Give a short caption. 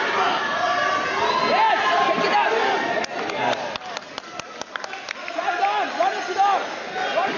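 Indistinct overlapping voices of spectators and coaches echoing in a sports hall.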